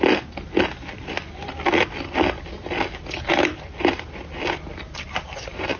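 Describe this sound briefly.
A person biting and chewing carbonated ice close to the microphone.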